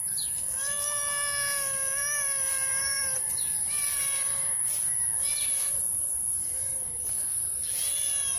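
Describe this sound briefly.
A hungry stray tabby cat meowing repeatedly to beg for food.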